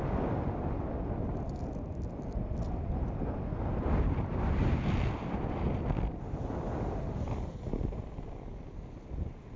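Wind rushing over an action camera's microphone in paraglider flight: a loud, steady buffeting rumble that fluctuates and eases briefly near the end.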